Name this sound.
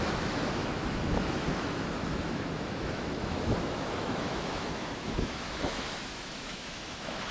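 ocean surf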